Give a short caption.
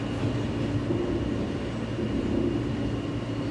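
R160 subway car running at speed, heard from inside: a steady rumble of wheels on rail with a low hum from the traction motors.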